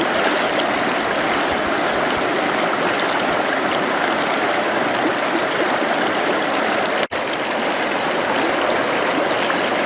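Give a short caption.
Steady rushing of a flowing taiga river.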